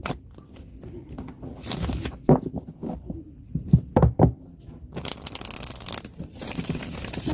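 Tarot cards being shuffled by hand: several bursts of card rustling, with sharp taps and thuds of the deck in between.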